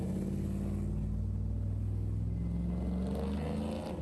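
Cammed 6.0 LS V8 in a Chevrolet Silverado running loud and steady through its exhaust.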